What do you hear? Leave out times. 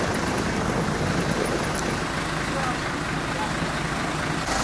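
Road-vehicle and traffic noise with indistinct voices, the background changing abruptly several times.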